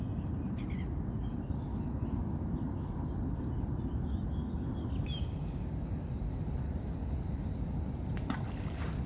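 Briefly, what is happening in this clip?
Songbirds chirping and singing in many short, high notes over a steady low outdoor rumble.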